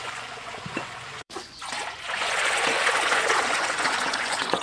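Water poured in a steady stream from a metal pot into a large black wok, splashing onto the wok's bottom. There is a brief break about a second in, after which the pouring is louder and closer.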